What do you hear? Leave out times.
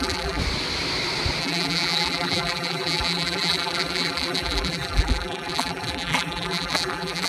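A wooden stick striking plastic DVD cases again and again.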